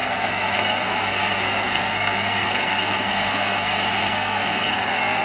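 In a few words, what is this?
diesel engine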